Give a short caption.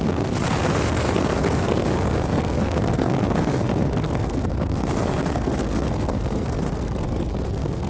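2005 LLY Duramax 6.6-litre V8 turbodiesel in a powerboat running steadily at part throttle while cruising, with the engine hatch open. Heavy wind buffets the microphone throughout.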